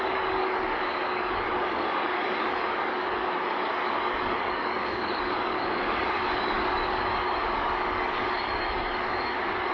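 Boeing 747-400ER's four turbofan engines running at low taxi power as the jet taxis: a steady, unchanging jet roar with a constant high whine over it.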